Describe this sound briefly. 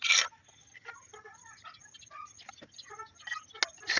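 Plastic impeller and diffuser stages of a submersible pump clicking and clattering as they are handled and slid down the pump shaft, a few sharp knocks standing out among lighter irregular clicks.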